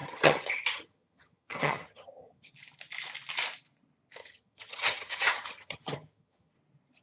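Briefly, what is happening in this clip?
2019-20 Upper Deck Series 1 hockey blaster box being torn open by hand and its foil card pack ripped and crinkled, in a string of short tearing, rustling bursts with brief pauses between them.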